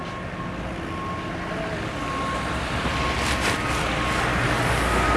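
Boat engine rumble, a low steady drone growing gradually louder as a boat comes in toward the ramp.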